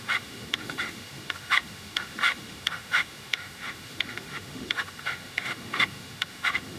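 Watercolour brush working on paper and palette: irregular short taps and scratchy strokes, about two or three a second, over a low steady background rumble.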